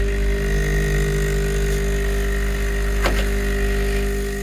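DeLonghi EC220 espresso machine's vibratory pump buzzing steadily as it tries to prime, drawing water into a system left empty after long disuse. One short click about three seconds in.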